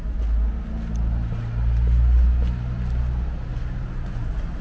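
A motor vehicle's engine passing close by: a low hum that swells to its loudest a little past halfway, then fades away.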